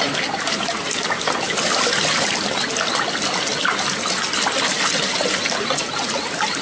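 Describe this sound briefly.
Water trickling and splashing, with scattered light clicks and knocks.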